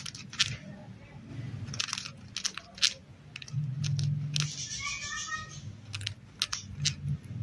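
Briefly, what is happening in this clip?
Cockatiel grinding its beak: scattered dry clicks and crunches, the sound of a relaxed, contented bird settling down.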